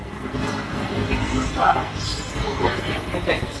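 Indistinct gym background noise: a steady low rumble with faint distant voices.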